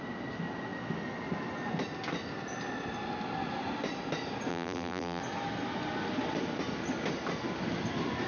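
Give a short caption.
Freight train of tank wagons hauled by an EF510 electric locomotive rolling closer, its wheels clicking over the rail joints more and more often and growing louder.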